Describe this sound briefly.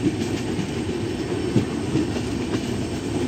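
Express passenger train running along the track, heard from the coach doorway: a steady rumble of wheels on rail with frequent clicks over the rail joints.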